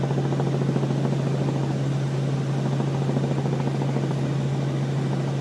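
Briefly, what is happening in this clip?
Cabin noise of a Robinson R44 Raven II helicopter in flight: the Lycoming six-cylinder engine and rotors make a loud, steady drone over a constant low hum.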